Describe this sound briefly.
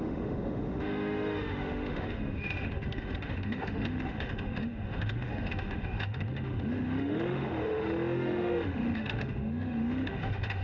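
Off-road Trophy truck engine at full throttle, revving hard with its pitch climbing and dropping again and again.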